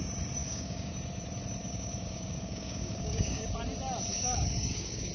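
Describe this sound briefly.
A steady low engine hum with a thin high whine above it.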